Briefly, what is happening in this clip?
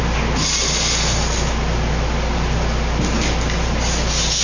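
Steady low hum with scattered light knocks and rustling as rigid foam-board strips are handled on a wooden workbench.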